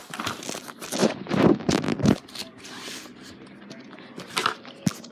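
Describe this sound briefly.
A sheet of paper being handled close to the microphone.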